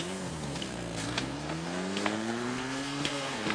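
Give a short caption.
A vehicle engine revving.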